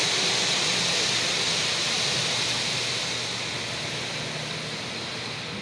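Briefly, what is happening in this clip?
High-pressure water jets of a Mark VII AquaJet XT touchless car wash spraying the car, heard from inside the cabin.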